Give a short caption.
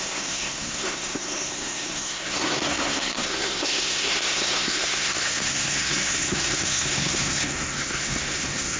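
Sausages and a pork roast in its juices sizzling on a propane gas grill, a steady high hiss.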